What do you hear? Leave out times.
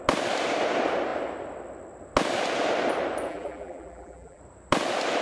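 A .300 Blackout AR pistol firing supersonic rounds.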